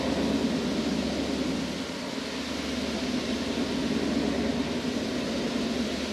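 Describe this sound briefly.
Electric marble floor grinding machine running steadily, its grinding head working over a marble floor, with a constant low motor hum under a broad grinding hiss.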